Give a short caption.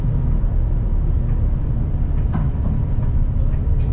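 Inside a city bus cabin at the rear seats: a steady low engine and road rumble.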